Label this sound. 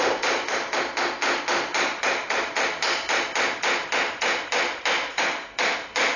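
mallet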